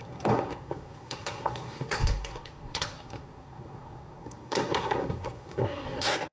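Ratchet with a 10 mm socket working a nut down onto a stud of the intake heat shield. It gives scattered metallic clicks and clinks, with a quick cluster of clicks about four and a half seconds in.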